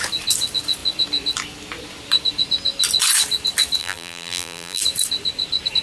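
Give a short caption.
Sharp cracks and clicks of dry kindling and wood shavings being snapped, knocked and handled with a machete over a fire pit.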